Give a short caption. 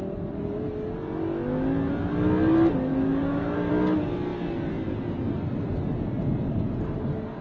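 Audi R8 V10 Plus's V10 engine accelerating hard, heard from inside the cabin.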